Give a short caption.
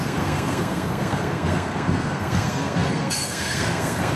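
Freight cars of a passing manifest train rolling by close at hand: a steady rumble of steel wheels on rail, with clicks over the rail joints and now and then a brief high wheel squeal.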